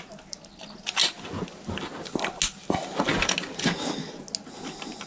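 Scattered light clicks and rustles of gloved hands and a screwdriver working at a moped carburettor, undoing a screw so the petrol drains out.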